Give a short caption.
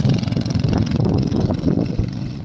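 The engine of a 1964 Jacobsen Chief garden tractor running steadily as the tractor drives along.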